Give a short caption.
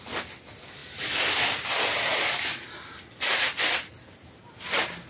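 Several short, soft rustles of a plastic bag as dry flatbread is tipped out of it onto a cloth.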